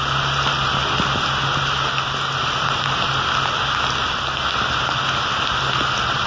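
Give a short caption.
Steady light rain falling on the grass around the microphone: an even hiss with scattered faint drop ticks.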